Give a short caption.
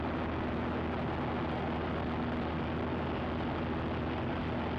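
Piston engine and propeller of a light aerobatic biplane running steadily at cruise power, heard from inside its cockpit as a loud, even drone with a constant low hum under heavy wind and propeller-wash noise.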